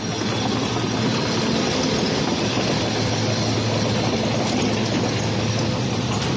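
Heavy diesel logging machinery running loud and steady, a constant low engine hum under dense rattling noise.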